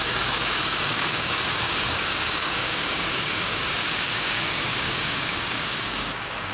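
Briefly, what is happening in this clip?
OO gauge model trains running on the layout: a steady whirring hiss of wheels on rails and motors.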